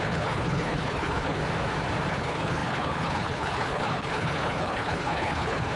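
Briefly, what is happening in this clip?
Gleaner S98 combine harvesting corn, its engine and threshing machinery running steadily at close range, a faint steady whine over a broad rushing noise.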